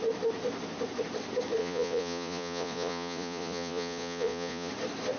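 A chalking tool rubbing chalk onto a paper piecing in quick, repeated scratchy strokes, fairly faint.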